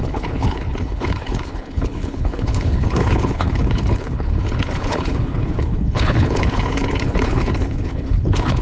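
Mountain bike riding fast down a loose dirt trail: tyres crunching over dirt and the bike rattling over bumps, with a low wind rumble on the camera microphone.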